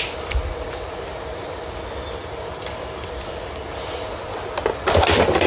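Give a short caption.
Small clicks and taps from hands working a small coil-over shock absorber.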